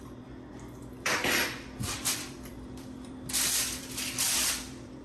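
Metal baking tin clattering and scraping against the cooktop and utensils as it is handled, in two bursts of sharp knocks about two seconds apart.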